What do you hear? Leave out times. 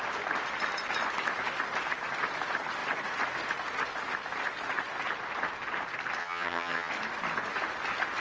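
Theatre audience applauding, a dense, steady clapping that does not let up.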